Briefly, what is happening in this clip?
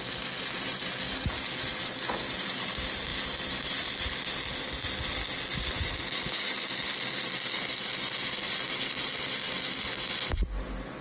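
Stick-welding arcs (SMAW) on a steel tube, two electrodes run off one shared lead, crackling and sizzling steadily, with a few louder pops.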